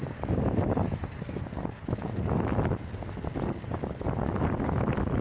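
Wind buffeting the microphone of a handlebar-mounted camera on a moving bicycle: a low, unsteady rush that keeps swelling and dipping.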